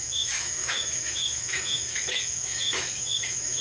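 Crickets chirping at night, a short high chirp about twice a second over a steady high insect trill. A few faint clicks sound in between.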